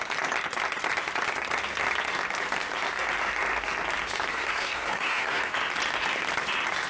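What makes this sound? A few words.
audience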